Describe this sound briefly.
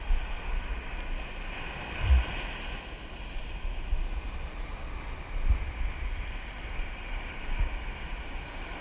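Surf washing over a shallow rock reef, swelling and receding in waves, with wind buffeting the microphone in irregular low thumps.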